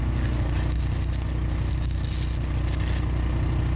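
Arc welding on a steel pipe fence: the welding arc crackles and sizzles for about three seconds, stopping near the end, over the steady low drone of an engine running.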